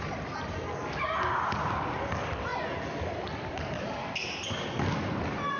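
Children shouting and running in a large, echoing sports hall, with repeated thumps on the gym floor.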